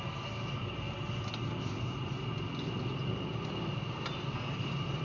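A steady low rumble with a steady high-pitched hum over it, and a faint click about four seconds in.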